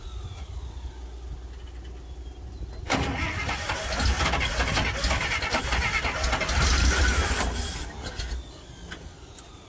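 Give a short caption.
Dodge M37's flathead inline-six being started for the first time after sitting: a couple of short tries on the starter.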